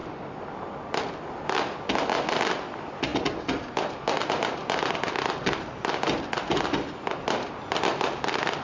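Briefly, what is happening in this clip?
Fireworks display going off in a dense barrage: aerial shells and comets firing and bursting, many bangs and crackles in quick succession with hardly a pause.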